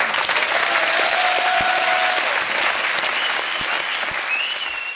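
Studio audience applauding, cutting off suddenly near the end.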